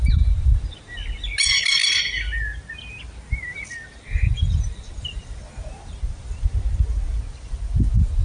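A bird calling: a short, rapid burst of bright chirping notes about two seconds in, then a few faint chirps.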